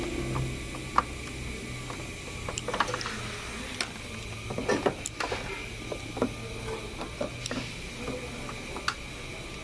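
Scattered clicks and light knocks as the AC recovery machine's hose connections are handled and unhooked, thickest around two and a half and four and a half to five and a half seconds in, over a steady low hum that fades past the middle.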